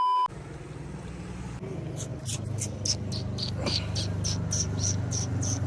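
A loud, steady test-tone beep for about half a second, as on a TV colour-bars screen. It is followed by outdoor background sound: a steady low rumble, with a rhythmic high chirping, about four chirps a second, from about two seconds in.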